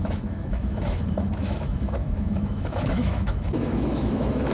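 Boxing gloves landing punches in sparring: a few sharp thuds, the loudest near three seconds in, another about a second in and one near the end, over a steady low rumble.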